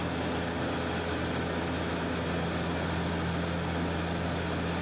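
Bombardier Q400's turboprop engines and propellers droning steadily, heard inside the passenger cabin: a constant low hum with a steady rushing noise over it.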